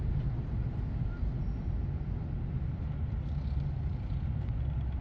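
Car engine and exhaust running steadily as the car rolls slowly, heard from inside the cabin as a low rumble.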